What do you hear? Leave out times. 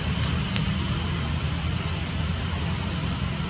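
Steady outdoor background: a low rumble under a constant high, thin whine.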